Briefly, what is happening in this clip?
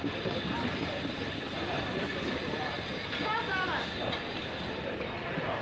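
Steady din of a busy food market crowd, with many voices talking at once and no one voice standing out.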